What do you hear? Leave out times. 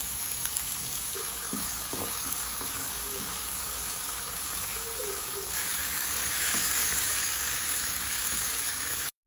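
Chopped shallots, garlic and tomato frying in oil in a non-stick wok, a steady sizzle as they are stirred with a plastic spatula.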